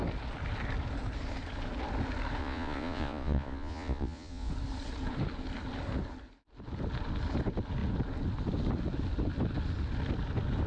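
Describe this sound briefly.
Wind rumbling on an action camera's microphone as a mountain bike rides a gravel forest road, with the tyres rolling over gravel underneath.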